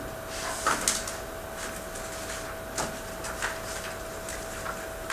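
Steady room hiss with a faint steady hum, and a handful of light clicks and knocks scattered through, from something being handled.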